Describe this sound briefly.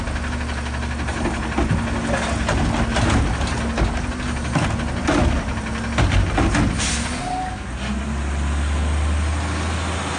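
Automated recycling truck working at the curb.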